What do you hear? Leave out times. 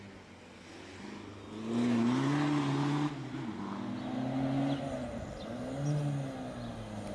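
Racing car engine revving hard and lifting off over and over while it weaves through a tight cone slalom.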